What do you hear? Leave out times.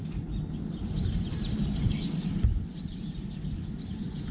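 Small birds chirping and twittering at a balcony feeder, with a few sharp clicks from beaks and feet on the steel feeding tray, over a steady low hum of city background.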